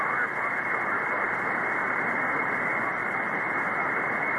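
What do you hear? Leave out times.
Steady static and hiss from an SDRplay RSPduo software-defined receiver tuned to 1.930 MHz on the 160-metre ham band, the noise limited to a narrow voice band.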